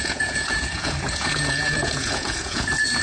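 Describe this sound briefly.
Livestock, likely a small flock of sheep and goats, moving about with scattered light clicks and clatter and a few low calls.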